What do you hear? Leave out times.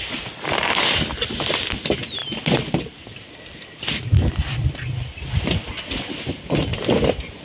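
Male lions feeding together at a carcass: irregular low growls and rumbles, with wet clicks of chewing and licking in between.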